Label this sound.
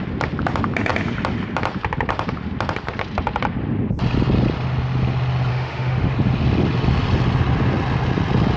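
weapon fire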